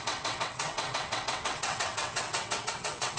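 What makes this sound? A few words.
spatula and fork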